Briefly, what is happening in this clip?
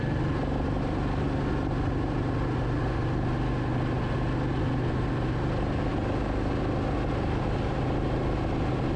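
Royal Enfield Meteor 350's single-cylinder 349 cc engine and exhaust running at a steady cruise on the move.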